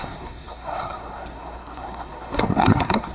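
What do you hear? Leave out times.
Wet gill net being hauled by hand over the side of a small wooden boat, with water dripping and the net rustling. About four louder bursts of splashing and knocking against the hull come as armfuls of net come aboard.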